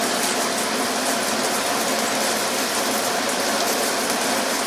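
Steady rushing background noise, even in level, with no knocks or clicks.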